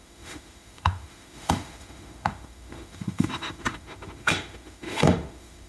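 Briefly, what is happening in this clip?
Handling sounds from a Nomad Pod Apple Watch charger: about fifteen sharp clicks and knocks at irregular spacing as the pod is set down on a wooden desk and its metal shell is pried off the plastic base.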